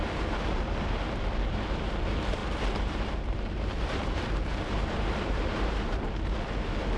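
Torrential thunderstorm rain pounding on a car's windshield and roof, a loud steady roar heard from inside the cabin, with wind buffeting the car.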